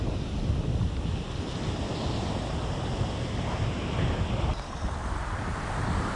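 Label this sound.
ocean surf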